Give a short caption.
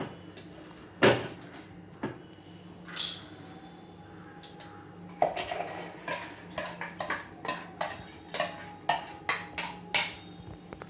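Clinks and knocks of a steel mixer-grinder jar being handled and set on its base.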